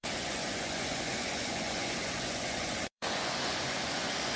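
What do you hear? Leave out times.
Mountain stream rushing hard over boulders and small cascades. It runs faster than usual, perhaps still swollen from heavy rain three days before.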